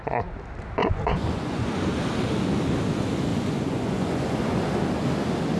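Ocean surf breaking on a sandy beach: a steady rushing, with wind on the microphone. In the first second or so, a few short bursts of a person's voice, which end abruptly.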